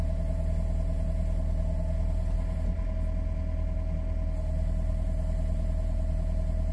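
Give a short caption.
Compact John Deere mini excavator's diesel engine running steadily, heard from inside the operator's cab, with a steady whine over the engine note as the boom is raised.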